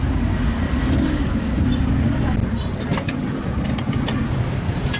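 Steady low rumble of street traffic, with a few sharp metal clicks about halfway through as steel tongs knock against the meat hooks.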